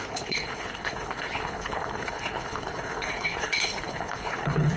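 Pot of chicken soup simmering on the stove, a steady faint bubbling hiss, with a few light clicks and clinks of a spoon against a ceramic bowl, the sharpest about three and a half seconds in.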